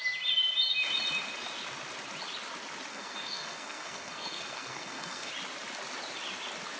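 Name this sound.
stream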